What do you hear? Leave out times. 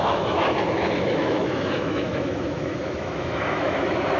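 Jet engines of the Northrop YF-23 prototypes running steadily as the aircraft fly past.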